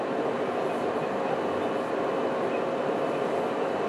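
Steady room background noise: an even hiss with a faint constant hum, like a fan or air conditioner running.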